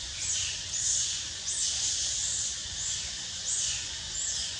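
Repeated short, high-pitched animal calls, each falling in pitch, coming evenly about one and a half times a second, over a steady low outdoor rumble.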